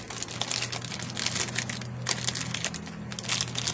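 Trading-card pack wrapper crinkling and tearing as it is opened by hand, a dense irregular crackle, over a steady low hum.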